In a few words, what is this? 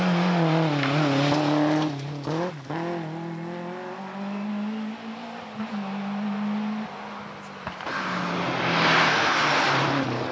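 rally car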